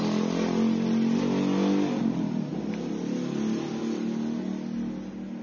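A motor vehicle's engine running close by, loud at first and fading away over the last two seconds or so as it passes.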